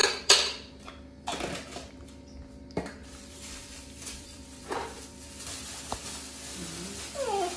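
Several sharp clicks and knocks of a spoon and tableware being handled, the loudest about half a second in. Near the end come short squeaky calls from a baby monkey, each sweeping up and down in pitch.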